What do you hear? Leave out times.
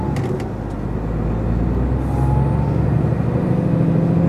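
Scania 500 hp truck's diesel engine pulling a loaded 38-tonne tanker away from a standstill on an uphill slope, heard from inside the cab.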